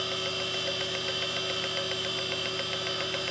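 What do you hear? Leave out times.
Fujitsu 3.5-inch IDE hard drive spinning: a steady whine and hum of the spindle motor with several held tones.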